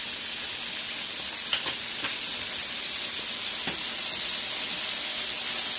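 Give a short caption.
Flour-dredged whole sardines deep-frying in hot oil in a wide metal pan: a steady high sizzle with a few faint pops scattered through it.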